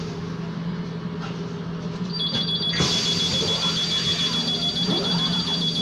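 Bus door warning signal: a rapid, high-pitched trilling beep starts about two seconds in and keeps sounding, over the steady low hum of the SOR EBN 10.5 battery-electric bus standing at the stop.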